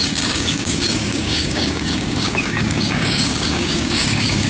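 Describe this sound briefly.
Charcoal fire crackling under a whole crocodile roasting on a spit, with scattered sharp pops and the sizzle of basting on the hot meat, over a low steady rumble.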